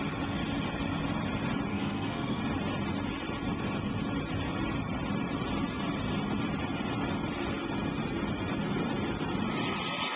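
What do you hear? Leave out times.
Homemade turbine combustion chamber burning Jet-A1 aviation fuel with air forced through it: a loud, steady rush of flame with a faint hum beneath.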